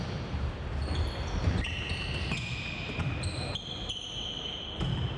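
Futsal players' shoes squeaking on the indoor court floor in a string of short, high squeaks, with ball knocks and the echoing rumble of the sports hall.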